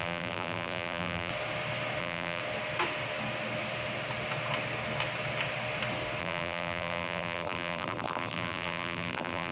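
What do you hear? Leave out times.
A screwdriver working a screw into a plastic printer paper tray.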